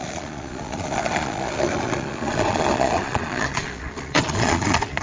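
Skateboard wheels rolling over rough concrete, then a sharp tail pop for a kickflip a little before four seconds. About half a second later comes a loud clack as the board comes down off the drop, and rolling goes on after it.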